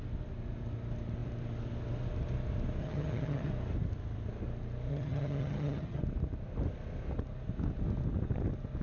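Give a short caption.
Side-by-side UTV engine running steadily as the machine drives along a dirt track, over rumble and wind noise on the camera.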